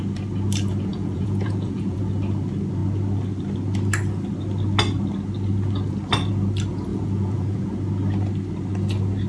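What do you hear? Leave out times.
Close-up eating sounds: fingers picking apart steamed fish on a plate, with chewing and scattered sharp clicks, over a steady low hum.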